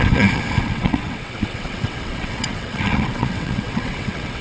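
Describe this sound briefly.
Rushing water of a mountain torrent, a low steady rumble.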